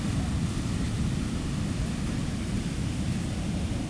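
Heavy storm surf breaking on an ocean beach, a steady, loud, low rush of waves with no pauses. The big swell is raised by a hurricane passing far offshore.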